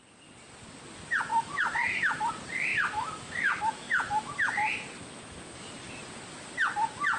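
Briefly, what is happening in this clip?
Chestnut-backed scimitar babbler (Pomatorhinus montanus) singing in four bouts of quick whistled notes, many of them falling sharply in pitch.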